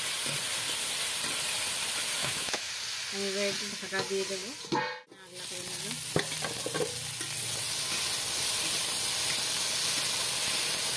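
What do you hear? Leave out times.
Cut taro and potato pieces sizzling loudly in hot oil in a wok, stirred with a spatula.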